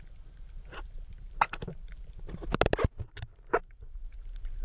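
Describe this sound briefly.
Underwater ambience.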